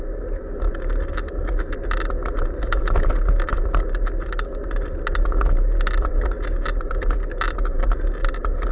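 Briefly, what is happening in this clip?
Bicycle riding on pavement heard through a bike-mounted SJ4000 action camera: a steady low rumble of wind and tyre noise with frequent rattling clicks throughout.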